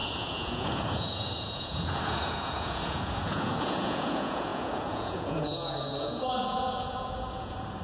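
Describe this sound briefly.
Squash rally: the ball struck repeatedly by rackets and smacking off the court walls, with short high squeaks of players' shoes on the court floor.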